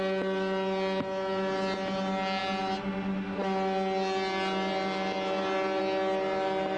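Ship's horn of the Blue Star Paros car ferry sounding one long, steady blast with a strong, even tone. It dips briefly about three seconds in, and a second, slightly wavering horn tone joins later.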